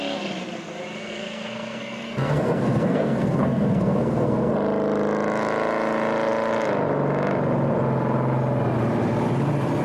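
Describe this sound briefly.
Muscle-car engines, among them a Chevy Nova and a Ford Shelby GT500 Mustang, accelerating hard one after another, the pitch rising again and again as each car revs up through the gears.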